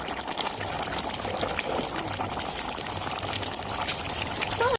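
Chicken and potato curry boiling hard in a wide metal kadai: steady bubbling and popping of the gravy, which cuts off suddenly near the end.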